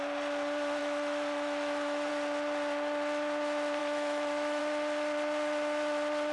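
A single steady, held tone with overtones that starts sharply and stays at one pitch throughout, over an even haze of crowd noise.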